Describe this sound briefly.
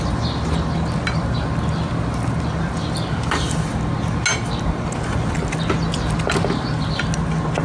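A few sharp clicks or clinks over a steady low hum.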